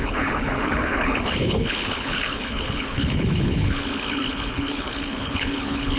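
Mountain bike being ridden: rolling tyre noise and light rattling from the bike. A steady low hum comes in about halfway through.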